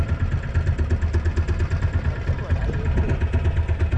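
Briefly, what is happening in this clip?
Fishing boat's engine idling steadily, a fast low chugging.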